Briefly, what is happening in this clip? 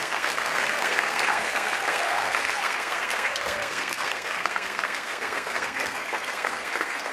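Audience applauding at the close of a speech.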